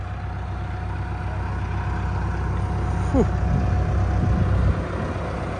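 Pickup truck engine idling steadily with a low rumble, slowly getting louder, with a brief falling squeal about halfway through.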